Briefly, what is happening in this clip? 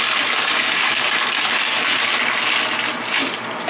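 Irregular clattering and knocking as potatoes and dishes are handled in a kitchen sink.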